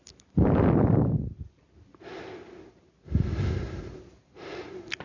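A man breathing close to the microphone: four breaths, the first and third loudest, with a couple of light clicks in between.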